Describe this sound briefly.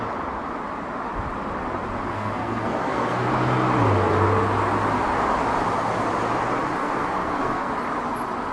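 Road traffic on a town street.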